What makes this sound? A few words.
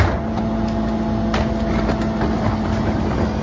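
garbage truck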